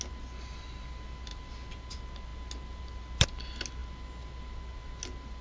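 Scattered short clicks from a computer mouse and keyboard, one sharper click a little past halfway, over a faint steady electrical hum with a thin high whine.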